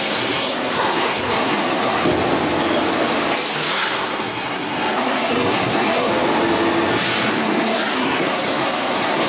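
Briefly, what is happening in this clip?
Automatic plastic lid stacker and the surrounding injection moulding machinery running.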